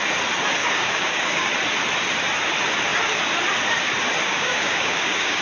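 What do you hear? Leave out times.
Steady downpour of rain falling on puddled ground and leaves, an even, unbroken hiss.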